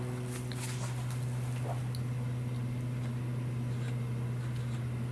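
Steady low hum with a few light clicks and ticks from small parts being handled, about half a second in, around one and a half seconds in and near the end.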